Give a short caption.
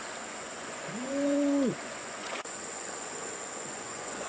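Shallow river water running and sloshing as a man wades through it.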